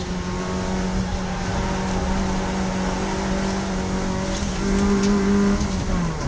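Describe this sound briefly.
Citroën Saxo track car's engine holding a steady note under way, heard from inside its stripped cabin.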